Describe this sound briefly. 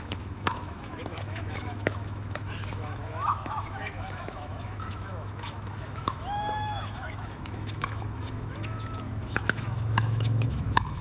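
Pickleball paddles striking a plastic pickleball: many short, sharp pops at irregular intervals throughout. A steady low rumble and brief voices run underneath.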